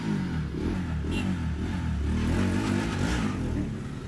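A vehicle engine revving, its pitch rising and falling several times over a steady low rumble.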